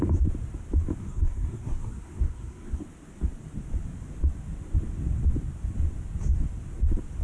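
Footsteps of someone walking briskly downhill on a dirt trail, heard as dull low thumps at about two a second.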